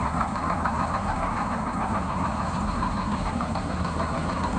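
The 1948 Greyhound Silverside bus's Detroit Diesel 6-71 two-stroke diesel engine idling steadily.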